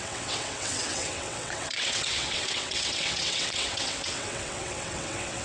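Aerosol spray can hissing in a quick series of short bursts from about two seconds in until past four seconds, over a low steady hum.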